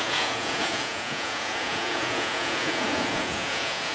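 Waves surging over a sandy shore: a steady rushing noise of churning water, a little louder about three seconds in.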